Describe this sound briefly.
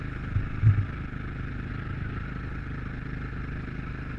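Motocross bike engine idling steadily.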